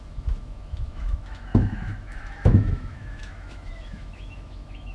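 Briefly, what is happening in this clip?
Low knocks and thumps on a wooden porch as a wooden chair is moved and sat on.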